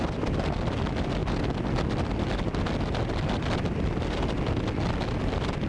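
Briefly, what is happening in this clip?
Steady wind buffeting on the microphone of an electric motorbike riding at road speed, a constant low rumble and rush of air with no engine note.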